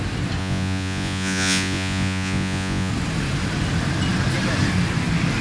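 Busy street ambience: steady traffic rumble with indistinct voices around, and one short sharp sound about one and a half seconds in.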